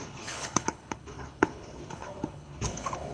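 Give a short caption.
Cardboard box packaging rustling, creaking and knocking as it is handled and opened by hand.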